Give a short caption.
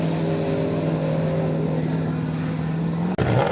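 Drag cars launching and accelerating at full throttle, in several clips cut together. The engine note climbs in pitch and drops back at each gear shift.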